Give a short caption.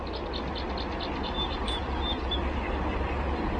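Small birds chirping over a quiet background.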